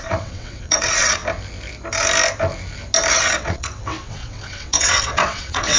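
Tap cutting threads into a steel part, driven by the hand-turned mill spindle in short strokes: a grating sound with each stroke, about one a second.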